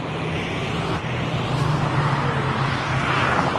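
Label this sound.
engine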